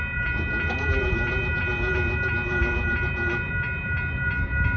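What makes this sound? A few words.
train horn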